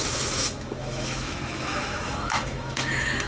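Aerosol deodorant spray sprayed under the arm in one hissing burst lasting about a second. Two sharp clicks follow near the end.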